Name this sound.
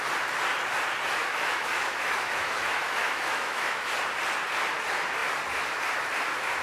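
audience applause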